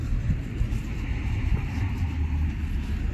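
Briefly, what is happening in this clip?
Wind buffeting the microphone outdoors: a steady, uneven low rumble with a faint hiss above it, and no distinct events.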